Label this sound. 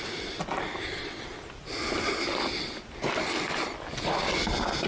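breathing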